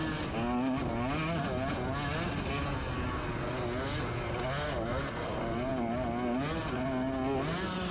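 Several racing engines running hard at once, their pitch rising and falling over and over as they rev up and back off.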